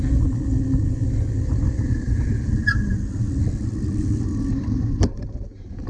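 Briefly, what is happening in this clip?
Wind buffeting the microphone and tyre rumble while riding a cyclocross bike over bumpy grass and dirt, a steady low rumble with scattered rattles and knocks from the bike over bumps.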